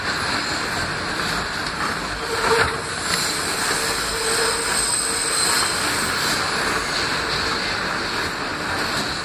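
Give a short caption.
NYC subway R160B Siemens train running through a tunnel: a steady rumble and hiss of wheels on rail heard from inside the car.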